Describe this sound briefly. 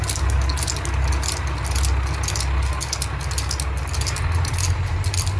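Diesel sightseeing train (two converted KiHa 185 railcars) pulling out and running away down the line, a steady low engine rumble, with a fast, continuous rattling over it.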